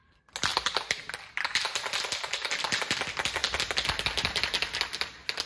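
Aerosol rattle can of spray primer being shaken hard, its mixing ball clicking rapidly in bouts, with two short breaks.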